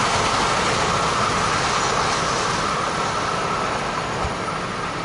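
Container freight train's wagons rolling on the rails and fading as the last cars draw away, with a faint steady high ring above the rumble. One brief knock about four seconds in.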